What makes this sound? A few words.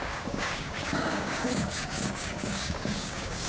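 board eraser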